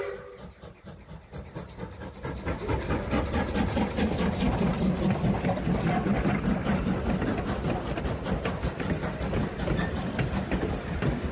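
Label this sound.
steam train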